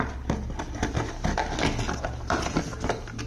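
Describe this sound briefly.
White cardboard packaging being handled: a card insert folded and box pieces shifted, with irregular rustling and scattered sharp taps and clicks of card against card.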